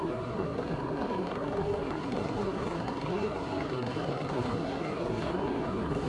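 A sailboat's inboard diesel engine running steadily under way, a constant drone with a steady hum.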